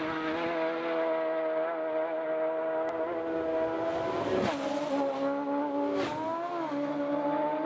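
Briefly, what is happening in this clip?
Racing motorcycle engines running at high revs, a loud, high engine note.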